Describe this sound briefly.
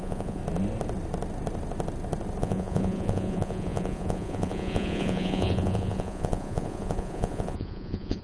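Rally car engine revving hard close by, its pitch rising and falling again and again as it slides past on snow, loudest as the snow spray hits the car.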